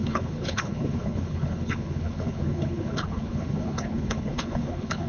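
A person chewing food with wet mouth smacks and clicks at irregular intervals, over a steady low hum.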